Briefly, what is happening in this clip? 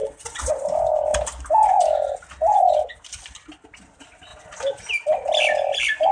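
Male Eurasian collared dove of the tangerine colour form cooing.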